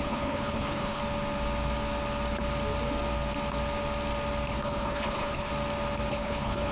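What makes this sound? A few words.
computer mouse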